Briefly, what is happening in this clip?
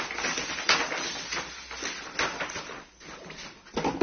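Loose cardboard jigsaw puzzle pieces being swept by hand across a paper-covered surface and into the puzzle box: a clattering, scraping rustle that comes in bursts with short pauses between.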